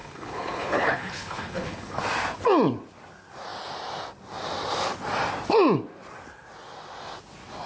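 A person breathing heavily in long, breathy stretches, broken twice by a short voiced cry that falls sharply in pitch, about three seconds apart. The sounds come while a hip is pressed and stretched in bone-setting treatment.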